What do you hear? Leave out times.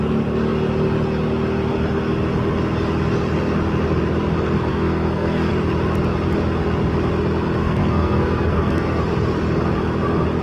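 Motorbike engine running while riding.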